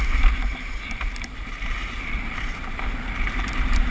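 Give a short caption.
Mountain bike descending a snowy, rutted trail at speed: wind rumbling on the camera's microphone over a steady hiss of knobby tyres on frozen snow and dirt, with sharp knocks and rattles as the bike hits bumps, several of them loud.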